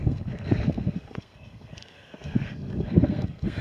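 Footsteps of a person walking on a tarmac country road, an irregular run of short knocks over a low rumble, dropping away for about a second in the middle.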